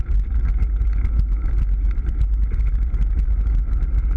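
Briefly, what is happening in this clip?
Orange Gyro 29er mountain bike rolling fast over a dirt forest trail: a steady deep wind rumble on the microphone over the noise of the tyres on the ground, with constant small knocks and rattles from the bike on the rough surface.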